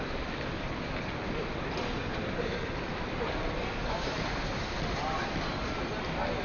THSR Taichung Station - Station hall
from Station hall walking to Platform, Station broadcast messages, Sony PCM D50+ Soundman OKM II
Wuri District, 站區一路(二樓大廳層)